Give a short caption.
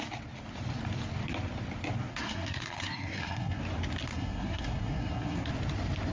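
Plastic packaging of an instant tteokbokki cup crinkling and crackling with many sharp clicks as it is opened and the bag of rice cakes is handled.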